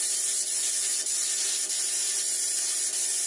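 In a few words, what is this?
sandblaster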